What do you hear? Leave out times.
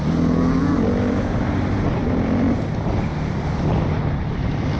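Husqvarna FE 350 dirt bike's single-cylinder four-stroke engine running under load on a trail, revving up and down with the throttle.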